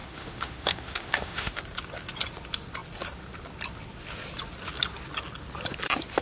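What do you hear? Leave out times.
Close-up crunching and chewing of crisp roast pig skin and meat, with crackling as the skin is cut and torn off the carcass. Irregular short crackles throughout.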